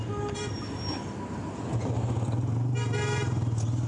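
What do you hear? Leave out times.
Road traffic heard from a moving vehicle: a steady low rumble of engine and road noise.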